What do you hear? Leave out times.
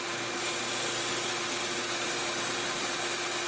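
Drill press running a 2-inch Forstner bit, with a dust-collection hose held by the bit adding a steady airy rush over the motor's whir.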